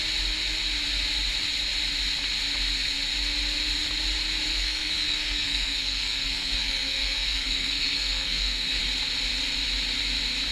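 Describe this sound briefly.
Snowmobile engine running under way.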